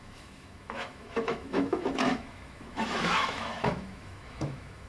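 Several knocks and clatters as a ring tray is set into the Artium tester's sliding drawer, then a rubbing scrape as the drawer is pushed shut, ending in a knock.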